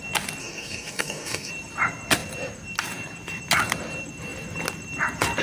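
A small hand hoe chopping into soil and dry weed roots and stems, giving irregular sharp strikes roughly once a second.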